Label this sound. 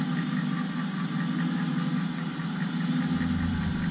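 can opener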